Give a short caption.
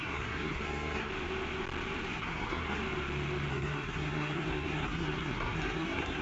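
Cummins ISBe four-cylinder diesel of an Agrale MT12.0 LE midibus running under way.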